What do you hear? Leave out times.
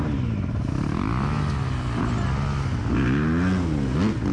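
Dirt bike engine running steadily.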